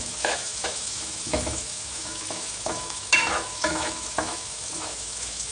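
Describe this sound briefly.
Onion, garlic and halved salted eggs sizzling steadily in oil in a nonstick wok.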